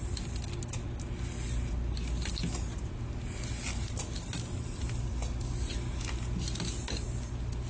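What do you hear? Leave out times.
Hand-operated oil pump being stroked to push refrigeration oil from a jug into a scroll compressor, with a few sharp clicks, over a steady low mechanical hum.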